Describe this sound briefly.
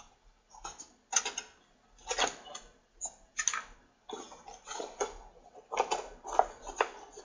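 Cardboard box and packaging handled: soft, irregular rustling, scraping and tapping as the box flaps are opened and a metal butane torch is slid out of it.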